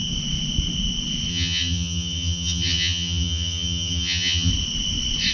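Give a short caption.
Night insects, crickets among them, keep up a steady high-pitched trill.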